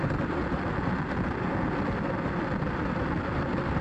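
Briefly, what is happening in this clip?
Steady rumbling road noise from a radio-controlled car driving over pavement, picked up by a camera riding on the car, with a faint steady motor hum underneath.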